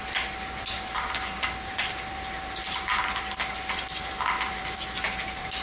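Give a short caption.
Kong Wobbler, a hollow hard-plastic treat toy, being nosed and tipped over by a Shetland sheepdog. It clatters and rocks with a treat rattling inside, in irregular clicks and knocks.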